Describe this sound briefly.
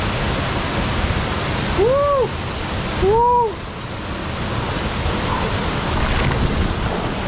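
Steady rush of a waterfall pouring into its plunge pool.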